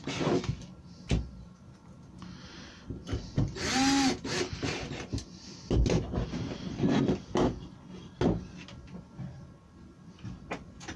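Cordless drill driving screws into a concealed hinge on a chipboard cabinet door in short runs, the motor speeding up and slowing in one run. This is followed by several knocks as the drill is set down and the board is handled on the bench.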